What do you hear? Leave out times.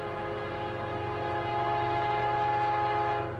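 Horn of a CSX GE ES40DC diesel locomotive leading a double-stack freight train, sounding a series of long blasts with short breaks; the horn drops in pitch as the locomotive passes.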